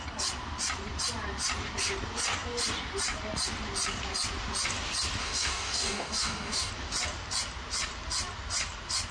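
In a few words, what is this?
toy motor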